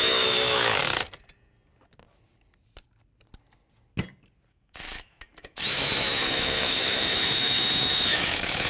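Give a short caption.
Cordless electric ratchet running in short bursts, driving the nuts onto seat-mount bolts.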